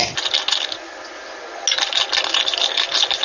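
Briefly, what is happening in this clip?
Hand mixing cauliflower florets into a wet, spiced flour coating in a stainless steel bowl: rapid small clicks and scrapes against the metal.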